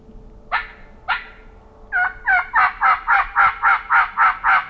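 Turkey call sounding hen yelps: two single yelps, then a run of about ten yelps at roughly four a second.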